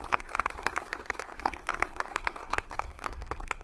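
Audience applauding with dense, irregular hand claps that thin out near the end.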